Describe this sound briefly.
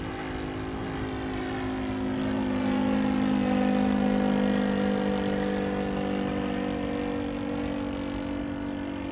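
Engine of a radio-controlled Seagull scale model Gipsy Moth biplane running steadily in flight.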